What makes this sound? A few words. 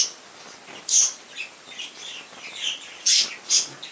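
bird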